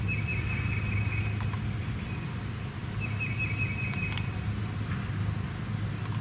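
A bird's high, rapid trill, repeated three times in short runs over a steady low hum. Two sharp clicks come about a second in and again near the middle.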